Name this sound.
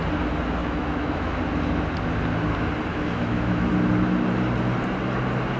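wind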